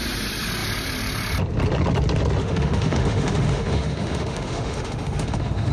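Automatic car wash heard from inside the car: a steady low hum, then from about a second and a half in a louder, dense rumbling wash of water spray and brushes working over the body, with many irregular knocks.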